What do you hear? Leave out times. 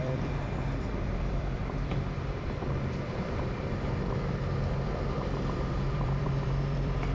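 City street traffic heard while moving along the road.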